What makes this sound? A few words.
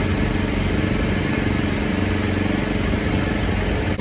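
engine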